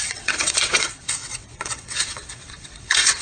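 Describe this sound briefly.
Glossy magazine paper rustling as it is handled and fed into a small plastic craft punch.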